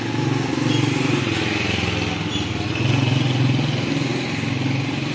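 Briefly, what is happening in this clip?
Motor vehicles passing on a road.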